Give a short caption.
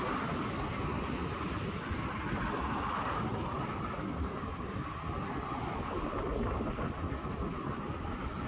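Inmotion V11 electric unicycle riding along a paved path: a steady rush of wind and rolling noise.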